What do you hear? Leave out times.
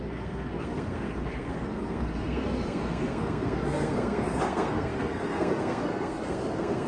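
A New York City subway train, an R142-series car set, pulls into the station on the express track.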